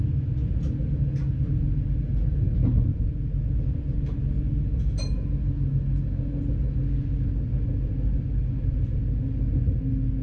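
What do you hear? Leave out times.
Diesel multiple-unit train rumbling along while slowing for its stop, heard from the driver's cab.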